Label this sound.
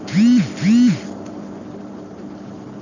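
human voice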